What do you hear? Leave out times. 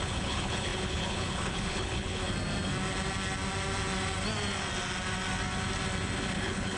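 DJI Phantom quadcopter's electric motors and propellers spinning up at takeoff.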